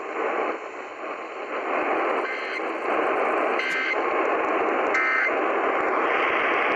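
AM radio static and hiss, with three brief tone data bursts about a second and a half apart in the second half: the Emergency Alert System end-of-message signal closing a required monthly test.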